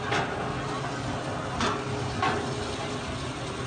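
Bumper boat motors running with a steady low hum over the rush and slosh of churned water, broken by three short, sharp sounds.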